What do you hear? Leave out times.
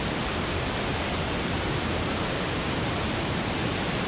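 Steady rush of water, an even hiss.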